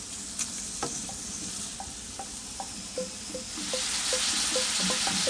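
Quartered morels and leeks frying in butter in a stainless steel pan, a steady sizzling hiss with a string of small repeated ticks that grows louder about three and a half seconds in.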